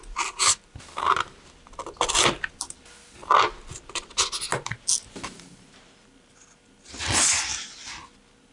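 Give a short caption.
A utility knife blade cutting through a cowhide leather strip on a cutting mat in a series of short, separate strokes.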